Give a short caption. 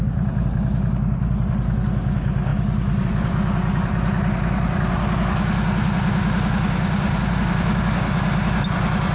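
Off-road vehicle engine running steadily at low revs, heard close up.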